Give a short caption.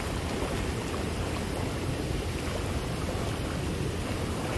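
Steady wind rumbling on the microphone: a continuous low hiss, heaviest in the bass, with no distinct events.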